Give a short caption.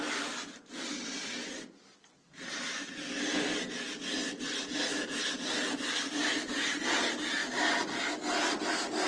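Glass mirror blank ground by hand against a grinding tool with abrasive grit between them: rhythmic back-and-forth scraping strokes, the rough grinding that hollows out the curve of a telescope mirror.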